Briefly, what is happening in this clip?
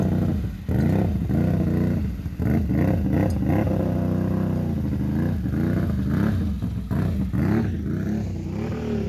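ATV engine revving hard in repeated bursts, rising and falling over and over as the quad pushes through deep, sloppy clay mud and water.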